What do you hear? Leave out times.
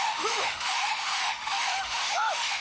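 Many cowbells worn by running masked dancers clanging together in a dense, continuous metallic jangle.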